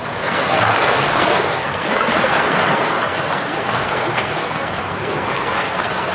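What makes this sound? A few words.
rushing noise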